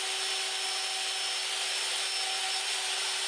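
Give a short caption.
Wood router on a lathe bat-duplicator cutting a spinning wooden bat, a loud steady high whine with a rushing cut.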